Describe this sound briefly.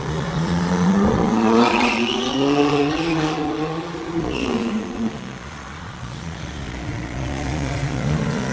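A car engine accelerating hard, its note climbing through the revs.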